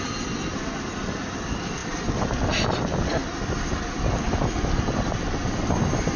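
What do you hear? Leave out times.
Metal spatula clinking and scraping against a flat iron tawa a few times while a bread omelette is flipped and pressed, over steady outdoor street noise with faint voices.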